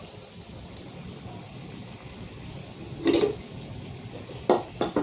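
Chicken in ghee masala gravy simmering in a pan: a steady sizzling hiss with a few sharp pops or clicks, the loudest about three and a half seconds in and a quick cluster of three near the end.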